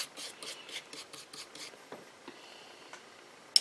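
Brush scratching glue onto paper in quick back-and-forth strokes, about five a second, through the first two seconds, then a sharp click near the end.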